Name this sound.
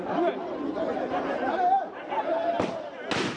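gunshots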